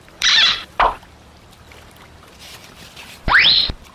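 A short rushing burst about half a second in, a sharp click at about one second, then a quick rising whistle that climbs and holds a high note near the end.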